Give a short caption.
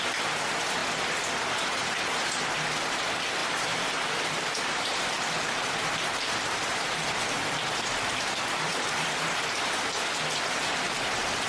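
Steady rain, with water running off a roof edge in streams and scattered sharper drips among the even hiss.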